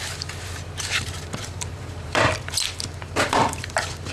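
Hand-carving of wood, a blade cutting into the wood in several sharp strokes at uneven intervals. The strokes get louder and come closer together from about two and a half seconds in, including two quick pairs.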